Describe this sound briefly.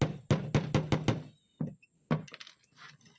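Knocks and clatter of hand tools and metal fittings handled against a wooden speargun stock and plank floor, in short irregular bursts.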